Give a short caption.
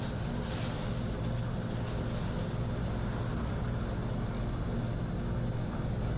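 Steady loud mechanical roar of kitchen equipment, like a running exhaust fan and gas burner.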